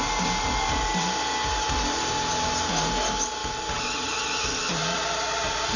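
Electric diamond sharpening wheel running, its motor giving a steady whine.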